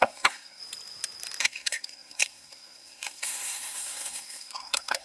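An egg cracked on the rim of a ceramic bowl: a few sharp taps of shell on the bowl, then a brief hiss, and near the end a run of quick clicks.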